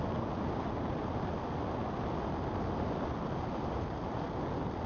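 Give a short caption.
Steady rush of wind and airflow over a small aircraft in flight, buffeting the microphone, with no change.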